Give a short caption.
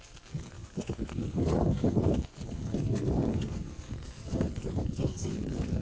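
Several horses walking on a trail, their hooves clip-clopping irregularly on gravel and dirt, heard from the back of one of the horses.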